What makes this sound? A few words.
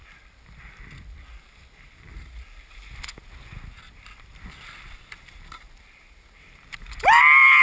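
skiing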